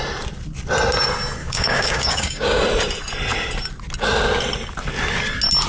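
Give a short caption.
A climber's hard, effortful breathing close to the microphone, mixed with irregular scrapes and knocks of hand, body and gear against the sandstone crack.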